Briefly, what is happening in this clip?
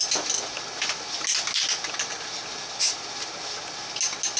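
Aerosol spray paint can giving short, repeated hissing bursts, sometimes several in quick succession, as camo paint is misted through a stencil onto a rifle receiver, with a few light clicks between them.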